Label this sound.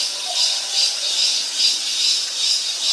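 insects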